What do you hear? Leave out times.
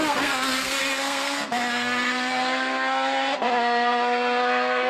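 Racing car engine accelerating hard.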